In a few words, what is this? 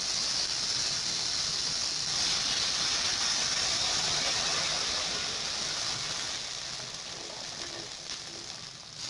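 simmering pan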